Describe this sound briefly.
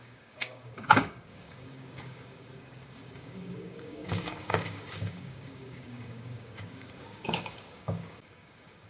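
Hand-work handling noises: a scattered series of small clicks and light knocks as a wire is worked with pliers and a plastic lamp holder is handled.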